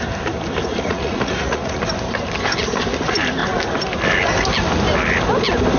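Lakeside park ambience: faint distant voices with short waterbird calls and clicks, getting busier about four seconds in.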